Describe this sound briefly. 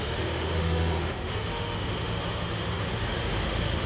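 Diesel railcar engines running at a station.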